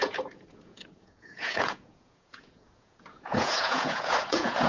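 Rustling and handling noises, with a sharp click about one and a half seconds in and a longer stretch of rustling near the end that cuts off suddenly.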